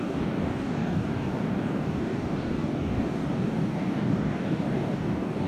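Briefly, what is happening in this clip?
Ocean surf breaking and washing up a flat sandy beach, a steady unbroken rush of water.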